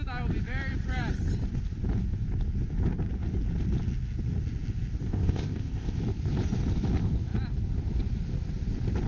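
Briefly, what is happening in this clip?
Strong wind buffeting the camera microphone in a loud, steady rumble. People's voices call out briefly a few times over it.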